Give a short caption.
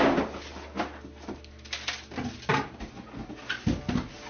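A cardboard carton being pulled off a boxed humidifier in its styrofoam packing: a run of scrapes, rustles and knocks.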